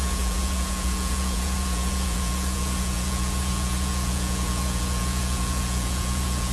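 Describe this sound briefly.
Steady low electrical hum with a constant thin whine and an even hiss, with no race or crowd sound.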